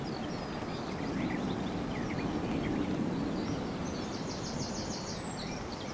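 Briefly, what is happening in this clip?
Small birds singing outdoors over a steady breezy hiss.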